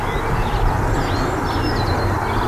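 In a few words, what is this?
birds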